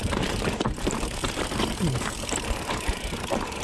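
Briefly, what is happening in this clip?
Mountain bike riding down a rocky trail of loose stones: tyres crunching over the rocks, with many short knocks and rattles from the bike throughout.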